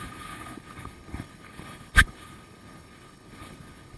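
A single sharp tap about two seconds in, much louder than the faint background noise around it.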